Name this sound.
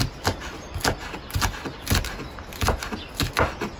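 knife chopping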